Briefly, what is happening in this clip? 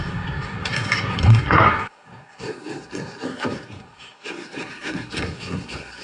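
Workshop handling and hand-tool noises on metal engine parts.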